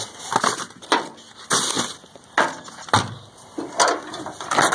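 Footsteps crunching on sandy dirt, a sharp scuffing step about every half second or so.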